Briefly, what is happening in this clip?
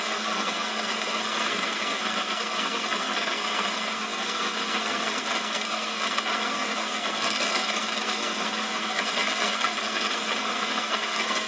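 A Quorn tool and cutter grinder's cup wheel grinding an end mill.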